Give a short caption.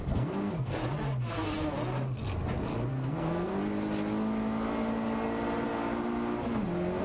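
Volkswagen Golf 16S rally car's engine, heard from inside the cabin, driven hard.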